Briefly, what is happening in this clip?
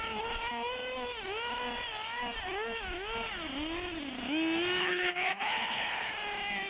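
Small nitro engine of a GS Storm RC buggy revving up and down constantly as it is driven.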